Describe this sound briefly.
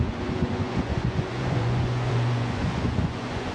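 Tupolev Tu-95 bomber's Kuznetsov NK-12 turboprops with contra-rotating propellers running.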